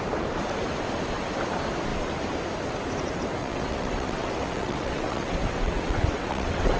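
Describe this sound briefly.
River water rushing steadily over a shallow, stony riffle close to the microphone.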